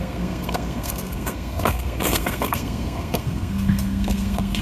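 Skateboard clattering on pavement: a sharp smack about two seconds in, then a quick run of knocks from the deck and wheels. Near the end a low steady hum comes in, with one more knock as the camera is handled.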